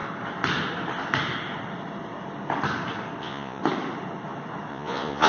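Basketballs bouncing and being caught on a gym floor: about six irregular thuds, the loudest near the end, over a steady murmur of hall noise.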